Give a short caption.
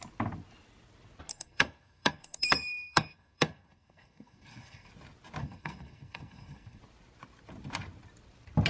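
Hammer blows on a wooden frame.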